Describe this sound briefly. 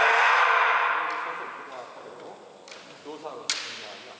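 Kendo kiai.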